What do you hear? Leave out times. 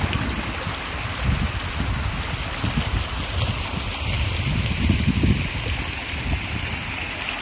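Bubbler fountain jets splashing into a shallow stone pool, making a steady rush of falling water.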